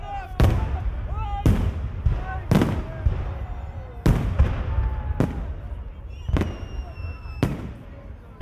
New Year's fireworks, Severodvinsk, Russia - New Year's fireworks
New Year's fireworks.
Arkhangelsk Oblast, Russia, 1 January 2014, 02:10